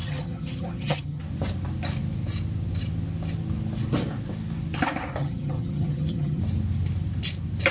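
Used engine oil pouring from an open drain plug in a thin, steady stream into a plastic drain pan, splashing into the oil already collected there, with a steady low rumble and scattered small clicks.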